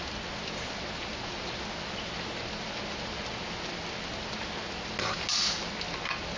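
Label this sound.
airsoft rifle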